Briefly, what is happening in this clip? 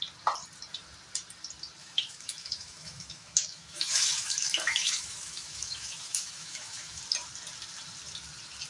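Dal vadas (chana dal fritters) shallow-frying in hot oil in a pan: a faint sizzle with scattered pops and crackles.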